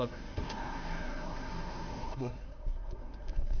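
Car's electric power window motor whining steadily for about a second and a half, then stopping.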